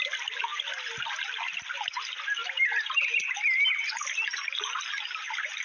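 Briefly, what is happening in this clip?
Many small songbirds chirping and calling in rapid, overlapping bursts over a steady hiss of running water.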